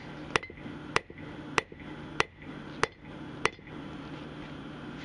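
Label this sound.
hammer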